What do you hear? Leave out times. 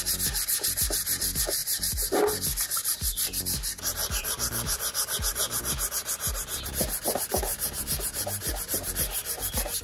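Sandpaper rubbing over the repaired plastic of a chair in quick, even back-and-forth strokes, smoothing down the mended spot.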